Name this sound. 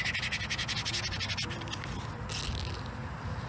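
card rubbing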